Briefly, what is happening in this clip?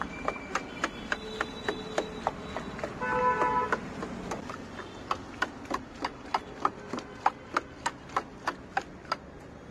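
A long metal blade repeatedly chopping and pounding watermelon flesh into pulp in a stainless steel pot.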